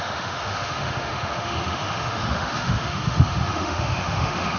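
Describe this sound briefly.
Bus engine running as the bus pulls out through a gate.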